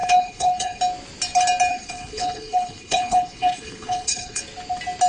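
Livestock bells clanking irregularly, several strikes a second, as the animals move. Now and then a second, lower-pitched bell rings under them.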